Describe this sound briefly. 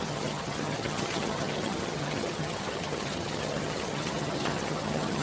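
Steady rain, an even hiss with scattered sharper drop taps.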